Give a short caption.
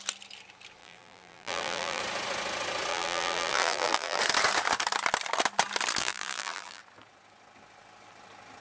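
Plastic toys cracking and crunching under a car tyre as it rolls onto them, in two long runs of snapping and crackling.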